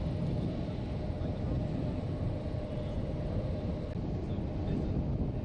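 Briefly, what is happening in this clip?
Steady low mechanical rumble with a faint hum, typical of machinery running on an airfield flight line.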